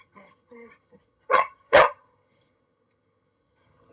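A pet dog barking twice, two loud sharp barks about half a second apart, roughly one and a half seconds in.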